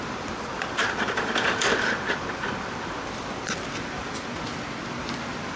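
Plastic vertical blinds being opened: a run of light clacks and rattles of the slats, then one sharp click a little later.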